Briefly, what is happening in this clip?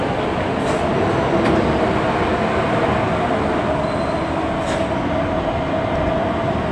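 Heavy Hino tanker truck's diesel engine running at low speed through a tight hairpin turn: a steady drone with a held whining tone. A few short, sharp high ticks sound over it.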